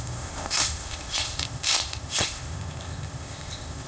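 A handheld cigarette lighter struck four times, sharp clicks a little over half a second apart, over a low steady hum.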